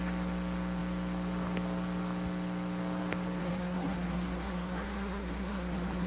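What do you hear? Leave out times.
Steady electrical mains hum at low level, with a few faint clicks.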